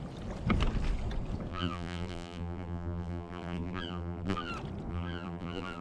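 A California gull, hooked and held in hand, squawking repeatedly in short arched calls from about one and a half seconds in, over steady wind and water noise. A thump about half a second in.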